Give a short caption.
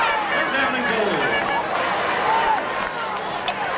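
Crowd of spectators at a high school football game, many voices talking and calling out over one another.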